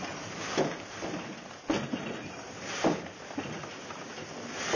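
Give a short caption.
Old water-powered sawmill with a reciprocating frame saw, running.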